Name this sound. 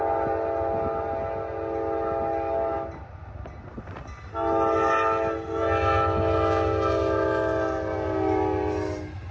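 train horn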